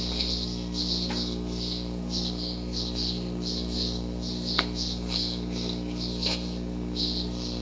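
Small bird chirping over and over, two or three short high chirps a second, over a steady low hum, with a couple of sharp clicks about four and a half and six and a half seconds in.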